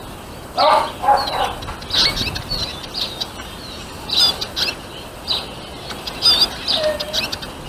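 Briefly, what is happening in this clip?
Small songbirds chirping in scattered bursts of rapid high calls.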